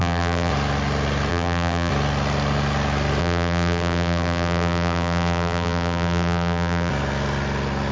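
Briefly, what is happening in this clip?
Sonalika DI 35 tractor's diesel engine running hard and steady while dragging a disc harrow through soil, its heavy load shown by thick black exhaust smoke.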